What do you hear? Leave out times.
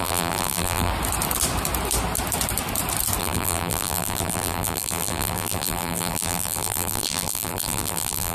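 Wood campfire crackling, with irregular sharp pops and snaps, a few louder than the rest, over a low steady rush.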